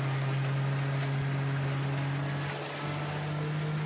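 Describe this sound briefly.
Vermeer CPX 9000 bale processor, driven off a John Deere 6125R tractor's PTO, grinding a cornstalk bale and blowing the chopped stalks out.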